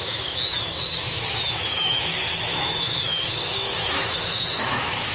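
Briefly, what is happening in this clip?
Electric angle grinder with a wire wheel brushing the flux-core weld on a steel column splice, its motor whining at a high pitch that wavers as it is pressed against the steel, typical of cleaning slag off the weld.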